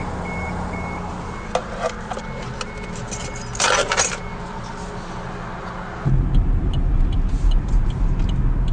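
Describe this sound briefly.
Car engine idling, heard from inside the cabin.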